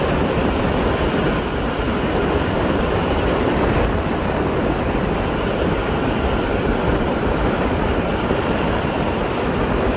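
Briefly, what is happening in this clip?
Steady wind noise on the microphone mixed with tyre and road noise from a vehicle driving along an asphalt road.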